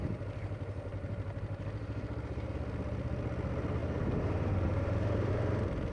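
Kawasaki Ninja 500R's parallel-twin engine running at low revs while the bike rolls slowly, heard through a helmet microphone. It gets a little louder from about four seconds in and eases off near the end.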